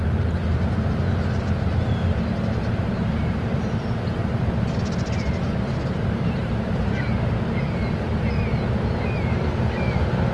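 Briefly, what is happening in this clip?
Steady low drone of a self-unloading Great Lakes freighter's engines as the ship approaches slowly.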